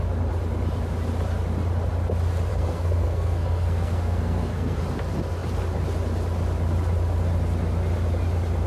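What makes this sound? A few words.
boat engine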